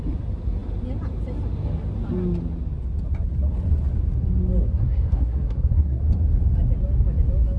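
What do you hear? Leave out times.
A car driving along a road.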